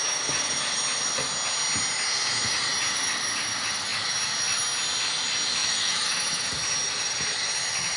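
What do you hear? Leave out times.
Model gas turbine locomotive running steadily with a turbine whine and rushing hiss, its freight train's wheels clicking faintly over the rail joints.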